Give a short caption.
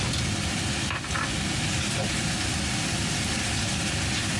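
Chicken drumsticks sizzling in a frying pan, with a few clicks and knocks of chopsticks against the pan as the pieces are turned.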